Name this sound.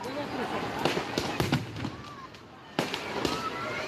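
firecrackers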